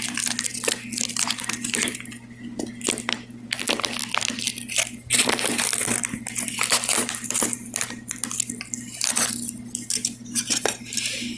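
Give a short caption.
Packaging being worked open by hand: irregular crinkling, crunching and tearing, in quick bursts with short pauses, as parts of a model train car are pried out.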